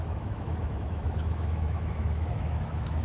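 Steady low outdoor hum and rumble of road traffic and machinery, unchanging throughout, with a couple of faint clicks.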